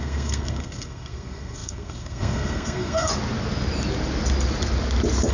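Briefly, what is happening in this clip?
Scattered light clicks, scrapes and clinks of hand food preparation, knife on potato and steel bowls, over a steady low rumble.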